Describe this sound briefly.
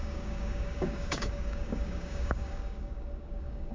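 Steady hum and hiss of the Airbus A350's avionics-bay and cockpit ventilation, with a steady tone, broken by a few knocks and clicks as someone climbs the ladder up through the hatch into the cockpit.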